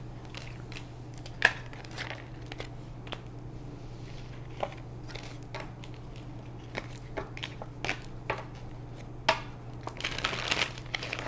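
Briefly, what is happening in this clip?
Tarot cards being handled on a granite countertop.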